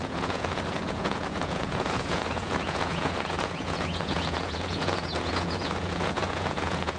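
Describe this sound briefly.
Steady rain pattering on the fabric of a hunting ground blind, with many fine drop ticks.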